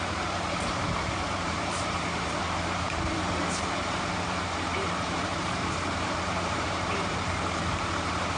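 Steady street traffic noise with a low engine hum and a few faint clicks.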